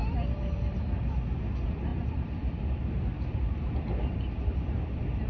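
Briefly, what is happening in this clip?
Keihan Railway train running at speed, heard from inside the passenger car.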